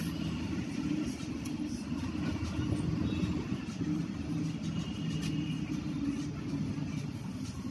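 Engine and road noise of a moving bus, heard from on board through an open window: a steady low rumble.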